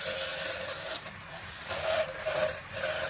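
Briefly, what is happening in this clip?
Wood lathe running with a steady hum while a hand-held turning chisel scrapes the spinning wooden vase; the scraping swells and eases.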